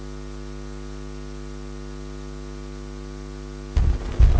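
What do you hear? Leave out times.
Steady electrical mains hum with a buzzy stack of overtones in the hall's sound system.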